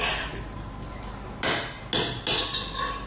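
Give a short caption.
Metal spoon and fork clinking and scraping against a stainless steel pot as food is served from it: several sharp, separate clinks at irregular moments.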